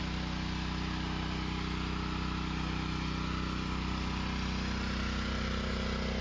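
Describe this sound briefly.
Small engine running at a steady speed.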